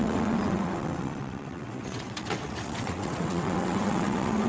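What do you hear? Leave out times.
Natural-gas automated side-loader garbage truck working at the curb: the engine revs up and falls back in several long swells as it drives the hydraulics, with knocks and clatter from the arm and carts.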